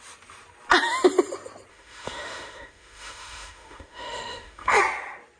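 A baby making short excited vocal sounds in several bursts, with two sharp knocks about half a second in.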